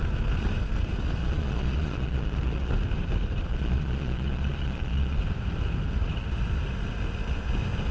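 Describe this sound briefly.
Wind buffeting a helmet-mounted GoPro's microphone on a moving motorcycle, a steady rumble with the Kawasaki Ninja 500R's parallel-twin engine running underneath.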